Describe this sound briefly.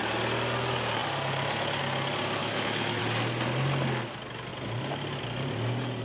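4WD ute's engine running under load as the vehicle crawls along a rough dirt track towing a camper trailer, with a steady low drone. The level drops abruptly several times.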